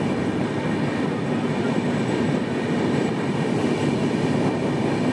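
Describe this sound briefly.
Indian express passenger train running along the track, a loud, steady rumble of wheels on rails.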